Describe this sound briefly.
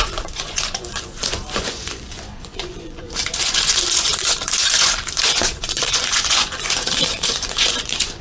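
Plastic wrapper of a 2016 Panini Gala football card pack crinkling and tearing as it is opened by hand, with the cards inside handled and slid out. The crinkling comes in irregular spells, with a few sharp crackles.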